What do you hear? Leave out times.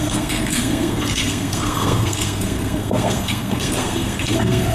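Close-up wet eating sounds of people eating rice and curry by hand: lip smacks, chewing and a slurp from a small steel bowl.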